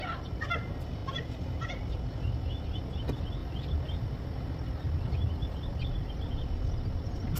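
Birds calling outside in short chirps, some in quick runs, over a steady low rumble. Bedsheet fabric rustles under the hands, and there are two sharp clicks.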